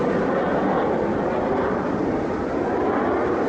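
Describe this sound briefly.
Jet noise from a formation of military jets flying a smoke-trailing display pass, a loud steady rushing sound.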